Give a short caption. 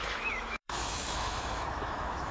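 Small birds chirping now and then over a steady outdoor hiss.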